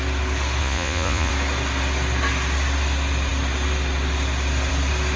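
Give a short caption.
Steady hum of a CNC plasma tube cutting machine, a constant low drone with a couple of steady tones that drop out and come back a few times.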